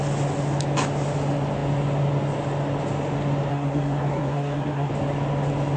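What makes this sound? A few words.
train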